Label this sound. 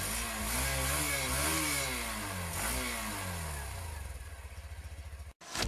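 motorcycle engine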